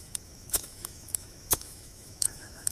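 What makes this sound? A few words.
fire starter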